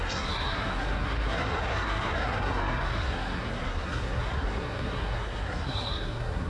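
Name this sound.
ambience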